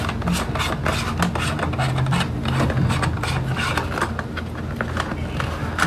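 Cardboard rubbing and scraping as a gauge and its cardboard insert are worked out of a cardboard box by hand: a run of short, irregular scratchy rustles.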